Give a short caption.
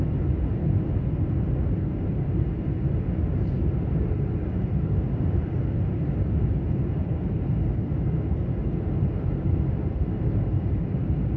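Steady low cabin noise of an airliner in flight, engines and rushing air blending into one even rumble with no change in pitch or loudness.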